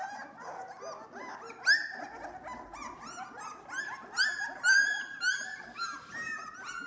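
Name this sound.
puppies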